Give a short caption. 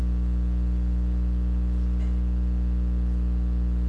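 Steady low electrical hum with its overtones, with a few faint soft clicks and rustles from cards and packs being handled.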